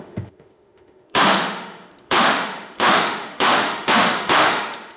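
Six .22 LR shots from a Smith & Wesson 617 revolver fired one-handed in double action, the first five coming faster and faster. Each shot rings on in the indoor range.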